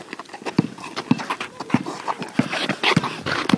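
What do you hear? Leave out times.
Basketball being dribbled on an asphalt court.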